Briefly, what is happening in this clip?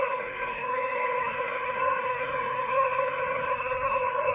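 DJI FPV drone's motors and propellers whining steadily in flight; the pitch briefly rises.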